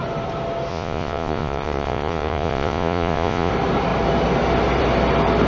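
Vintage DB class V 200 diesel-hydraulic locomotive (V 200 033) rolling slowly past at close range, its engines running with a steady low drone that grows a little louder as it comes alongside. A thin steady tone sits above the drone.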